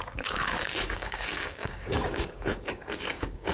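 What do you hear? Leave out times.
Close-miked eating: a person chewing and biting with irregular crunches and wet mouth sounds, including crisp fresh lettuce leaves.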